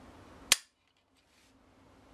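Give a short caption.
Ruger 22/45 Lite pistol dry-fired with a trigger pull scale.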